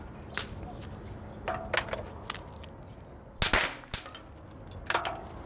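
Dry sticks cracking and knocking as kindling is broken and laid into a stone tandoor: about nine sharp, irregular wooden cracks, the loudest a double crack just past the middle.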